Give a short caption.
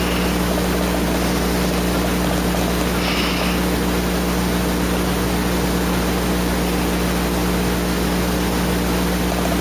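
Steady low hum with a few faint, short scrapes of a small carving knife shaving a bar of Ivory soap.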